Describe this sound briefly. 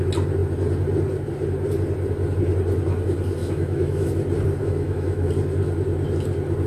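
A steady low hum, with a few faint short clicks over it.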